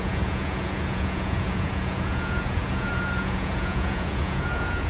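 A large vehicle's engine running steadily with a low rumble. From about two seconds in, a reversing alarm sounds in regular short beeps.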